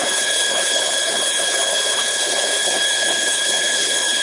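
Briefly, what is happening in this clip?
Milk-tank wash system running: a steady rush of hot water through the chemical jug and pipework.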